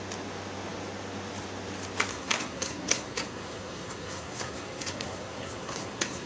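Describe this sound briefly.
Tarot cards being shuffled and handled by hand: a string of irregular quick snaps and riffling flutters.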